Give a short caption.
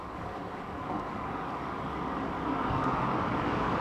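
Electric powered wheelchair driving toward the listener over paving stones: its motor and tyres grow steadily louder as it approaches.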